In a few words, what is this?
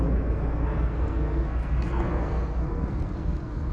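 vehicle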